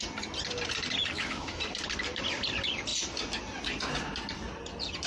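Caged budgerigars chirping and chattering: a dense run of short, high chirps, a few louder than the rest.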